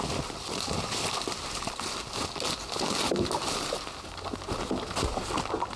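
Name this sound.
hatchet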